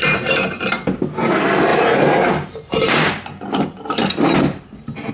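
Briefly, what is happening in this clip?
Steel plates and hand tools clanking and scraping against a steel welding table as a welded steel piece is handled and flipped over.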